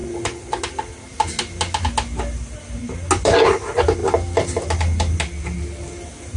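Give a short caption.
Handling noises: scattered light clicks and taps.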